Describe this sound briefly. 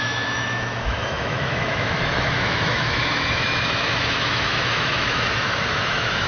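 Jet engine running loud and steady. Several whines climb slowly and evenly in pitch as the engine spools up.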